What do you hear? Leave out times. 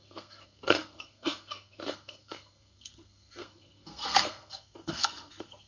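Close-up chewing and crunching of a person eating, with irregular wet mouth smacks, and fingers working food on a steel plate.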